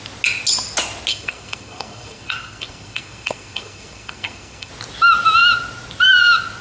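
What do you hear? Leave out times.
Infant macaque crying with high, whistle-like coos.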